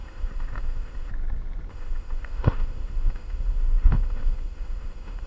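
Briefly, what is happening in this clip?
Mountain bike rolling down a rocky gravel track: tyres crunching over stones, with wind rumbling on the camera's microphone. Sharp knocks and rattles from the bike hitting rocks.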